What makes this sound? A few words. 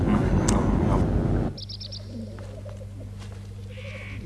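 birds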